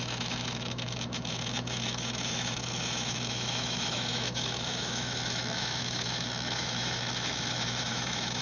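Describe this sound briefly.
Electric arc welding on a steel tube frame: a steady crackling hiss from the arc over a constant low hum.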